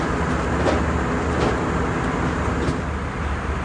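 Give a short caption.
Steady cabin noise inside an Airbus A321: an even drone of engines and rushing air with a low hum underneath.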